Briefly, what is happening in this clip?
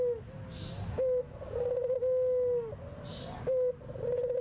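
White ringneck dove (puter putih, the Barbary dove) cooing.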